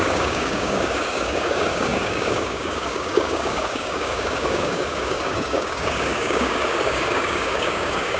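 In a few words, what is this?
fish splashing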